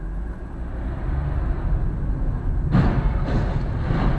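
Steady low road and engine rumble of a car recorded by a dash camera, growing louder, with a sudden loud noisy burst a little over two and a half seconds in and more noise after it.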